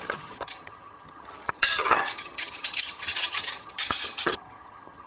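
Metal cutlery clinking and rattling against china plates as a table is set, a dense clatter of a few seconds that stops abruptly, with a few light clicks before it.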